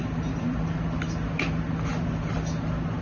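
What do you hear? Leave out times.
Steady low hum of a small motor.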